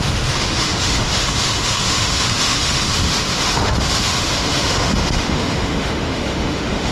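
Strong wind gusting over an ODC Mark 5 dome tent, heard from inside: a steady rushing noise with the fabric rustling and buffeting, and two louder thumps about four and five seconds in.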